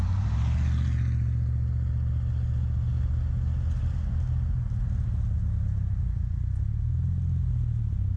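Subaru flat-four engine and exhaust running at low speed, a strong low hum that rises briefly in pitch near the end. Wind and road noise fades out about one and a half seconds in as the car slows.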